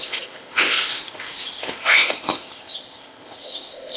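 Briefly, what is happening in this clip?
Irregular knocks, bumps and scrapes.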